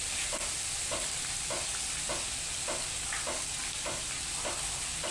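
Half-cake dough frying in oil in a pan: faint sizzling with a steady run of small pops, about three a second.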